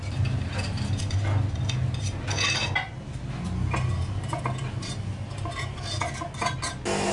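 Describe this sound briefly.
A metal scraper scraping blistered, softened paint off a cast-aluminium chainsaw motor housing, with irregular scrapes and small clinks.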